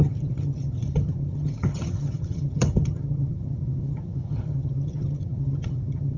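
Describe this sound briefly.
Soft thumps and scuffing taps of a kitten pouncing and batting at a wire cat wand on a carpet runner.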